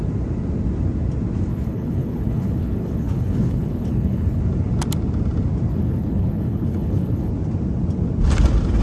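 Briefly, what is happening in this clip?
Airliner cabin noise in an Airbus A330-900neo landing: a steady low rumble of airflow and its Rolls-Royce Trent 7000 engines.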